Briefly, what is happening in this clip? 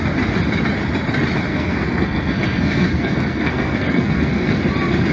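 Freight train's covered hopper and tank cars rolling past: a steady rumble and clatter of steel wheels on the rails.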